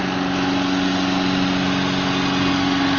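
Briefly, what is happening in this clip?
Ford farm tractor's engine running steadily under heavy load as it pulls a weight-transfer sled.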